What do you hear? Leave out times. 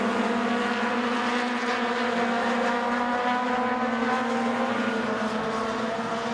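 A pack of vintage racing motorcycles at full throttle, several engine notes overlapping and gliding slowly in pitch as they pass.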